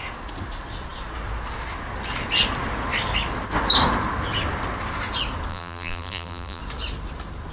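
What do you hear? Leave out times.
Small garden birds chirping in short, scattered high-pitched calls.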